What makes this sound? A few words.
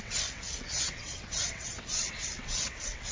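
balloon pump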